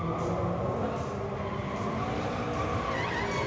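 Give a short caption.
Drift cars sliding past at high revs, their engines rising and falling in pitch over screeching, skidding tyres.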